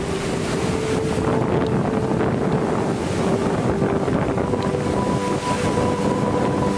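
Waterfall in flood: a steady, loud rush of heavy brown water plunging onto rock, with wind noise on the microphone.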